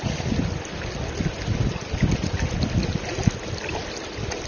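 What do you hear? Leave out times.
A shallow river running over stones, a steady rush of water.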